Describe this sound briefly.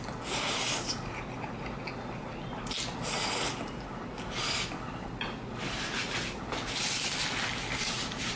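Close-miked eating sounds of spaghetti with meat sauce: wet chewing and slurping in irregular bursts, with a few sharp clicks along the way.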